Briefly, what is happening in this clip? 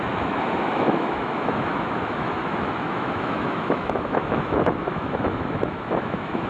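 Waves breaking and washing up a sand beach in a steady rush.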